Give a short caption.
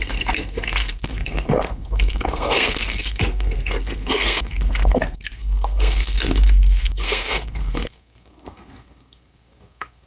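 Loud crunching bites into crispy fried chicken and a cheeseburger, with steady chewing between the bites.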